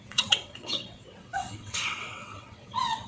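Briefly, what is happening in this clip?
Puppies whimpering and whining in a wire cage.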